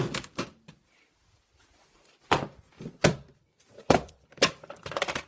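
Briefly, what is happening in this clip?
VHS tapes and their plastic cases being handled.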